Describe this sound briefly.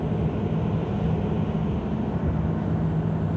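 Scania 164L 580's V8 diesel heard from inside the cab, running at a steady, deep drone on a downhill run.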